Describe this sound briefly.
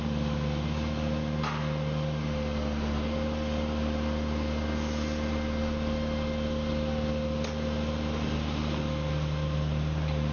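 Heavy vehicle engine running steadily, a loud low drone, with a few brief hisses and clicks over it.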